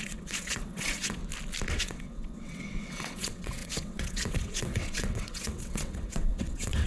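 Hands pressing and packing moist smoked-fish dip into a small oiled serving dish: a run of small irregular crackles and clicks.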